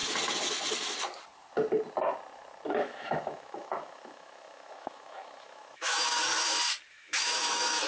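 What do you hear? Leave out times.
Cordless drill-driver running into wood in many short bursts, one after another with brief pauses.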